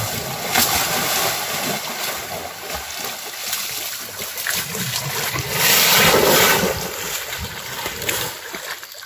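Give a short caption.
Water splashing and sloshing as two African elephants wrestle and roll in a shallow river.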